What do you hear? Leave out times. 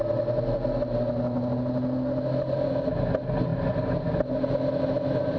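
Modified BMW S54 straight-six race engine with carbon airbox, heard from inside the stripped cockpit, running loud and steady under load.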